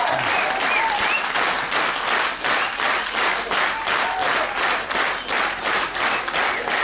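Concert audience clapping in unison, a steady rhythm of about three claps a second, with a few short calls from the crowd above it.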